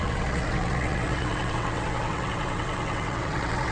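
Kubota F3060 front mower's diesel engine idling steadily with the parking brake set, running on without cutting out.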